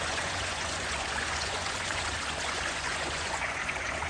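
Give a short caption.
Running stream water, a steady rushing hiss.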